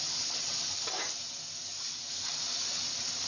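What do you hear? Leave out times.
Poori deep-frying in hot oil in a kadai.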